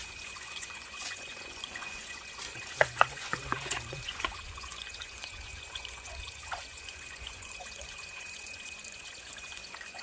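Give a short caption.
Shallow water trickling over rocks in a gully, steady throughout.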